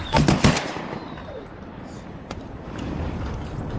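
Three shotgun shots in quick succession from two hunters' guns, all within about a third of a second, less than a second in.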